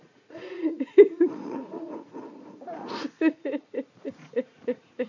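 A baby vocalising: drawn-out babbling calls that slide up and down in pitch, then a quick run of short, giggle-like sounds, about four a second, in the last two seconds.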